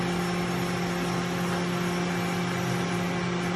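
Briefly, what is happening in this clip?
Mori Seiki NH4000 DCG horizontal machining centre running under power: a steady machine hum made of several held tones over a mechanical hiss.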